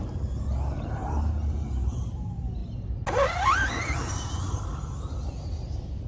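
Arrma Limitless 6S RC car's brushless electric motor whining as the car drives; about three seconds in it launches hard, the whine rising sharply in pitch, then fades as the car pulls away.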